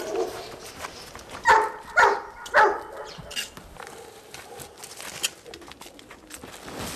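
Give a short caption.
Chickens clucking and calling in bursts, with runs of quick repeated calls, among a few dull knocks and rustles.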